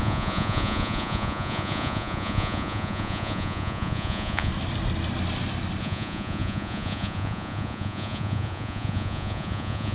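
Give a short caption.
JCB Fastrac tractor's diesel engine running steadily while it pulls a forage wagon.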